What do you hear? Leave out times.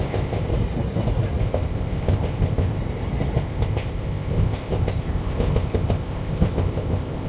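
Container freight train wagons rolling past: a loud, steady rumble of steel wheels on the rails with a repeated clickety-clack over the rail joints.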